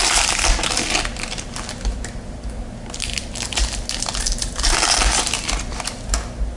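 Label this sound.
card pack wrapper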